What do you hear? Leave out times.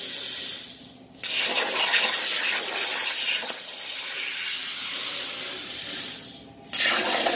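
Trucutcnc G3 CNC plasma table cutting 16-gauge cold-rolled mild steel on its 45-amp fine-cut process: the torch arc makes a steady rushing hiss.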